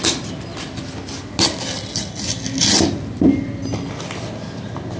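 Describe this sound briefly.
Paper and cardboard phone packaging being torn and handled, in a handful of short rustling, tearing bursts.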